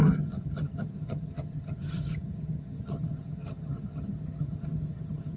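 A short spoken word at the start, then a Sailor Lecoule fountain pen's medium-fine steel nib writing on notebook paper: faint, scattered pen strokes as letters and loops are written. The nib is writing smoothly.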